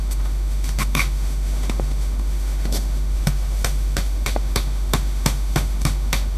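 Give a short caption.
Knife blade shaving the skin off a large hairy tuber.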